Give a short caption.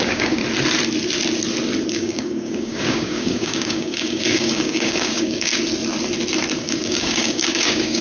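Plastic courier mailer and cellophane packaging crinkling as it is opened and handled by hand.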